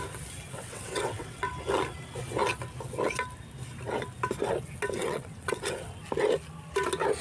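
Steel ladle stirring snails and egg in an aluminium cooking pot, scraping and knocking against the pot in repeated short ringing clinks, about one a second, over the sizzle of the frying mixture.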